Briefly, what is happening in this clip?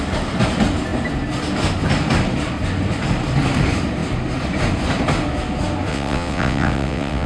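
Passenger coach of a moving train heard from inside the carriage: a steady rumble of the wheels on the rails, with irregular clicks and knocks from the track.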